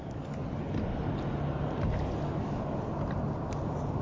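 Steady low rush of wind and water around an ocean fishing kayak, with a few faint ticks.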